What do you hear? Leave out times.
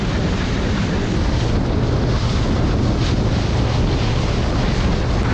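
Outboard motor running steadily at speed, driving a Lund fishing boat across choppy lake water, with the hull hissing and slapping through the waves and wind buffeting the microphone.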